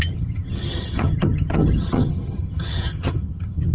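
Irregular metallic clicks and knocks of hand tools working at a truck air dryer's air line fitting that is stuck and won't come loose, with two short hissy scrapes about a second in and near three seconds.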